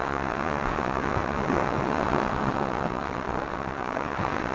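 Sea swell washing and foaming over the shoreline rocks, a steady rushing surf, with wind buffeting the microphone.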